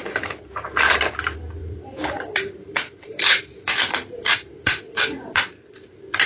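Hollow plastic toy fruit pieces clacking and tapping together as they are handled, in a dozen or so irregular sharp clicks with a few short scraping rasps. Among them, a two-piece cutting-toy fruit is pulled apart at its Velcro join.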